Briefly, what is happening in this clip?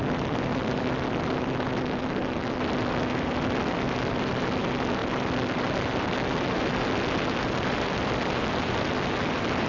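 Motors and propellers of a remote-controlled FPV aircraft, heard from its onboard camera: a steady motor hum under a constant rush of propeller wash and wind.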